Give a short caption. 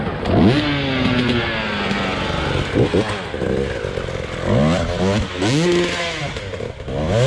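Single-cylinder two-stroke engine of a KTM 300 EXC enduro motorcycle, revving up and down as it is ridden along a forest trail.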